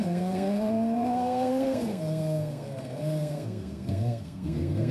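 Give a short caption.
Autocross car's engine revving hard, its pitch climbing and dropping again and again as it shifts gears and comes off the throttle.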